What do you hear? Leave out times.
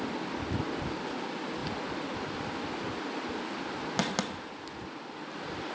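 White plastic spoon stirring and scraping a thick turmeric and lemon-juice paste in a glass bowl.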